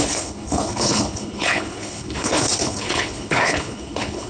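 Very thick, sticky oatmeal cookie dough being stirred by hand with a utensil in a stainless steel bowl: a series of short, uneven stirring and scraping strokes, about two a second.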